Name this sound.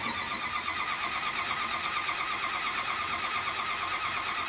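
diesel engine starter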